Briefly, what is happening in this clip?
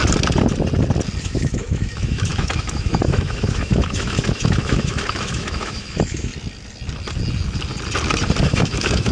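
Yeti SB4.5 mountain bike bombing down rough dirt singletrack: a constant uneven clatter of chain, frame and tyres over bumps and rocks, under a heavy low rumble of wind on the microphone.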